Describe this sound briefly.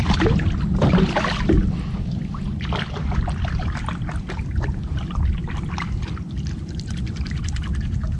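Water sloshing and splashing around a small skiff over a steady low rumble, with several short splashes and knocks.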